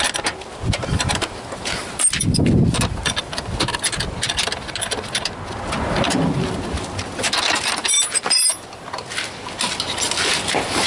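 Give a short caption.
A bunch of hex keys jangling, with irregular metallic clicks and clinks against a new Lexx motorcycle muffler and its mounting brackets as it is bolted into place.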